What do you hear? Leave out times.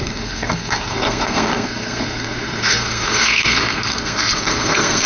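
Small handling noises: scattered light clicks and rustles.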